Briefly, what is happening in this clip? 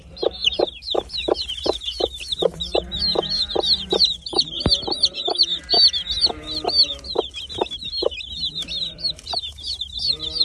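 Newly hatched chicks peeping nonstop in rapid high cheeps while the mother hen murmurs and clucks low to them in repeated short bouts.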